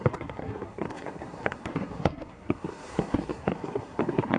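Aerial fireworks shells bursting one after another in quick, irregular succession: a dense run of sharp bangs and pops.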